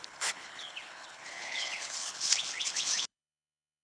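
Wild birds chirping in short downward-sliding calls over a crackly rustle that is loudest near the end. The sound cuts off abruptly to silence a little after three seconds in.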